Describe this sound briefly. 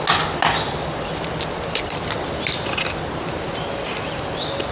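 A wooden baton knocking on the spine of a Habilis Bush Tools Trapper knife to drive it through a stick of wood.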